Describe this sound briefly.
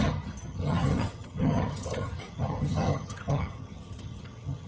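Shiba Inu and Akita play-fighting.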